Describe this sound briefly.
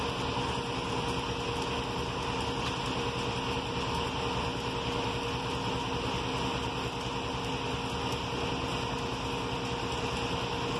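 Steady engine drone with a constant hum, mixed with the hiss and crackle of several arc welders working on steel beams.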